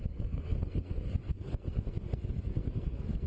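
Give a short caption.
Wind buffeting the microphone of an action camera mounted on the outside of a moving car: a loud, low, fluttering rumble that never lets up, with road noise underneath.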